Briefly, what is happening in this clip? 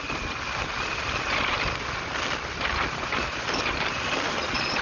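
Wind and road noise from a vehicle moving along a highway.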